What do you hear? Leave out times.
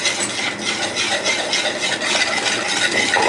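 Stainless-steel wire whisk beating egg, powdered sugar and baking powder in a ceramic bowl by hand.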